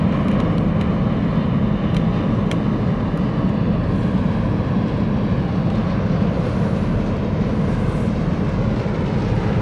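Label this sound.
container ship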